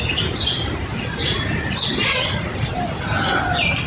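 Birds chirping: many short, high calls one after another, with one louder call near the end.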